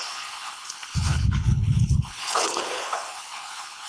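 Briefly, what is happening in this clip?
Breathing into a head-worn microphone.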